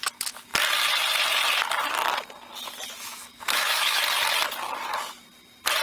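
A ball rolling fast around the plastic track of a cat scratcher toy, batted by a kitten: a rushing rattle that comes in three spells of a second or two, with a few light clicks before the first.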